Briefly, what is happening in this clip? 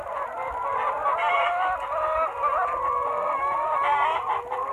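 A large flock of laying hens clucking and calling all at once, many overlapping calls with no pause.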